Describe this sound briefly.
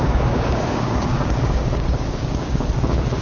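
Noisy, rumbling wash of sound from instruments processed through delay and tape-echo effects pedals, heavy in the low end.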